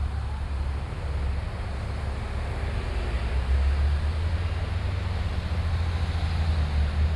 USA, Texas, Austin, Crossroad, Road traffic, Binaural